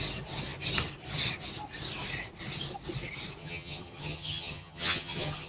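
Chalkboard being wiped with a duster: repeated scrubbing strokes across the board, two or three a second, opened by a sharp knock as the duster first meets the board.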